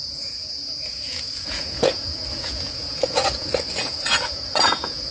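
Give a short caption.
Insects droning steadily on a high pitch.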